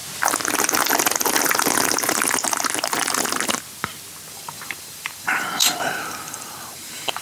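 A mouthful of Glen Grant 12 single malt being swished and sucked around the mouth, a wet, crackling hiss for about three seconds. A little later comes a sharp lip smack and a short breath out.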